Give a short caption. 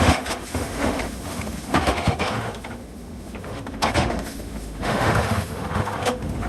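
JCB backhoe loader's diesel engine running under load while its steel bucket scrapes and breaks into a rocky bank. Rocks and soil fall and knock against each other in frequent, irregular clatters.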